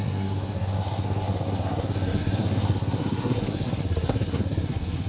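A small engine idling steadily with a low, fast, even pulse, with a faint high chirp about three and a half seconds in.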